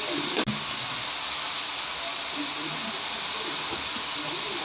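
Chopped tomatoes and onions frying in a pan, a steady sizzling hiss, with one sharp click just over half a second in.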